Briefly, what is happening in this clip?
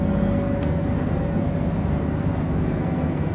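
Volvo Citybus double-decker under way, heard from inside the saloon: a steady engine and drivetrain drone with a fainter whine that slowly rises in pitch as the bus gathers speed.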